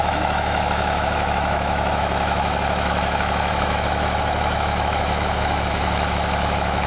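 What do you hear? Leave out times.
International Harvester TD-24 crawler dozer's diesel engine running steadily.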